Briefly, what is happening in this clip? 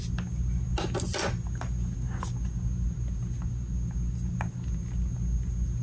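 Scattered light taps and clicks of small objects being handled, a few sharper clicks among them, over a low steady hum.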